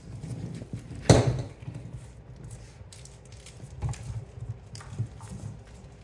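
Australian Shepherd puppies scuffling and tugging over a plush toy on a wooden floor, with scattered clicks and taps. One sharp knock about a second in is the loudest sound.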